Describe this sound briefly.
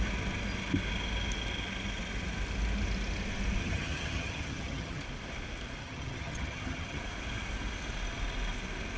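Motorcycle running in slow traffic, with road noise and wind rumbling on the camera's microphone.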